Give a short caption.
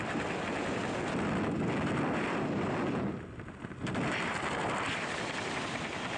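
Wind rushing over a skydiver's helmet-camera microphone, mixed with the drone of the jump plane's propeller engine.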